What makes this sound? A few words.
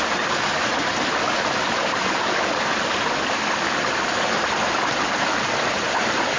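rushing noise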